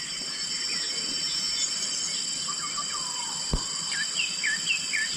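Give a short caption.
Rainforest ambience. Insects keep up several steady high-pitched tones, and birds give many short, hooked chirps in scattered runs.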